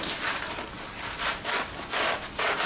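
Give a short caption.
Leather-gloved hand swiping repeatedly down a fresh nettle stalk to strip off the stinging hairs: a series of short rustling, rubbing strokes of glove on stalk and leaves.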